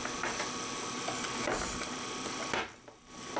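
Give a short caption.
Sharp clicks and knocks of the inverter's end plate and aluminium case being handled and fitted together.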